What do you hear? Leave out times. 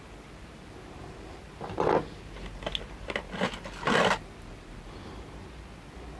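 A few sharp clicks and taps of small miniature figures being handled over a clear plastic box.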